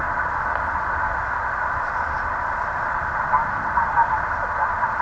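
An HF QRP SDR transceiver's small speaker hisses with shortwave band static while its tuning knob is turned between stations. There is a click near the start, and faint warbling snatches of off-tune signals come through around the middle.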